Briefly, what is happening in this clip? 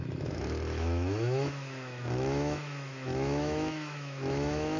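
Makita MEM302 two-stroke brush-cutter engine idling.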